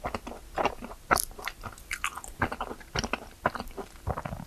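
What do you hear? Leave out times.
Close-up biting, crunching and chewing of yakgwa cookies, a steady run of short crisp crackles and mouth sounds.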